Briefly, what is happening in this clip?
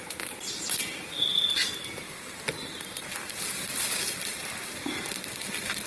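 Soft handling rustles and a few sharp clicks while a hurricane oil lantern is lit, with scattered faint high chirps in the background.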